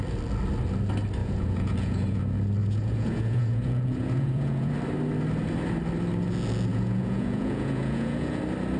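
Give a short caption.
Corvette LS6 V8 of a race prototype heard from inside the cockpit, running at low to moderate revs.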